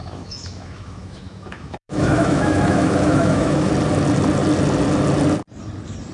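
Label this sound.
birds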